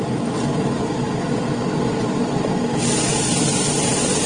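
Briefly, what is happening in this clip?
Steady roar of a gas burner under a large aluminium cooking pot, with a few sharp clicks of a metal spatula scraping the pot as shallots and spice powder are stirred.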